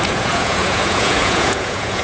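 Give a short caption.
Sea water washing over a rocky shore.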